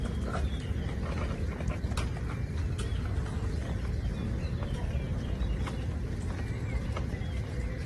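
Outdoor ambience: a low wind rumble on the microphone with faint bird calls and scattered light clicks.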